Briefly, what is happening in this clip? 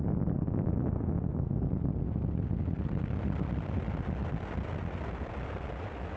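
Atomic bomb explosion.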